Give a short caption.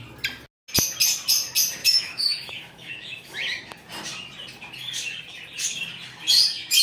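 A cageful of small birds chirping and twittering together in rapid, high-pitched bouts.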